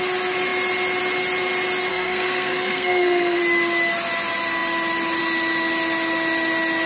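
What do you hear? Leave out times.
Homemade central vacuum's two three-stage vacuum-motor turbines, connected in series, running with a steady whine over rushing air.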